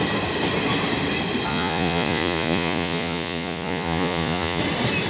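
Train of Indian Railways parcel vans rolling past at slow speed, with a steady rumble and clatter of steel wheels on the rails.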